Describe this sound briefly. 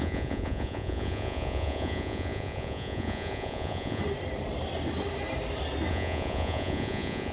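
Norfolk Southern intermodal freight train's double-stack and trailer cars rolling past close by: a steady, loud rumble and clatter of steel wheels on the rails.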